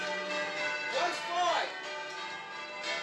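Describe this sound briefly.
A ring of eight church bells, tenor about 20 cwt in the key of D, being change rung: the bells strike in steady succession in a continuous stream, their ringing overlapping.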